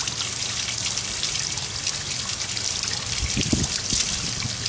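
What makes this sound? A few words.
water trickle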